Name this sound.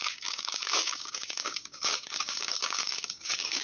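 booster pack wrapper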